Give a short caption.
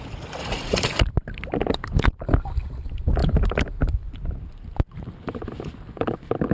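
Lake water splashing and sloshing around a camera held at the waterline.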